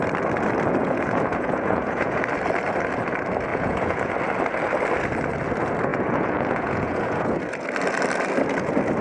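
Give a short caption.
Tricycle's hard wheels rolling fast over rough asphalt: a steady rushing, grinding road noise with many small clicks and knocks from the road surface, heard close up on the helmet-mounted camera with wind on the microphone.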